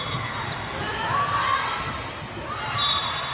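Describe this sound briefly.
Volleyball play on a gym court: short squeaks from sneakers on the floor and a ball bouncing, over a steady murmur of spectators.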